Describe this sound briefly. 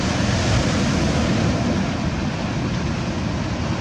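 Ocean surf breaking and washing over a stony beach: a loud, steady rush that slowly swells and eases.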